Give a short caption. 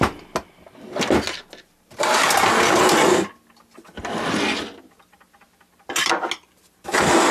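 Handling noise of a vintage sewing machine and its wooden case.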